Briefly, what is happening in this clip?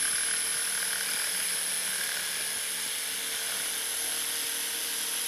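Electric jigsaw cutting into the edge of plywood, its motor giving a steady high whine over the rasp of the blade.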